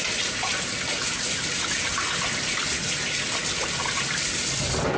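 Kitchen tap running into a stainless steel sink, with hands being rinsed under the stream and light splashing. The water cuts off sharply near the end as the tap is shut.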